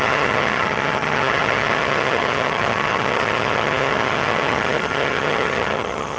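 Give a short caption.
Heavy diesel engines of a crawler bulldozer and a loaded dump truck running steadily at a working idle during a push recovery.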